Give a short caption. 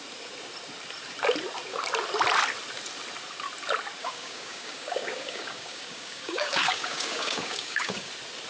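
Canoe paddle strokes on calm water.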